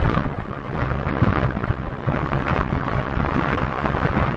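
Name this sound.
wind noise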